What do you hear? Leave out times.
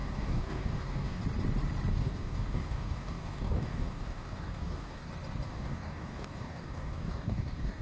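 Ford F-550 dump truck's engine idling steadily.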